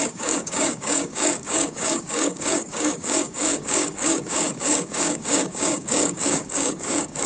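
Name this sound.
hand chain saw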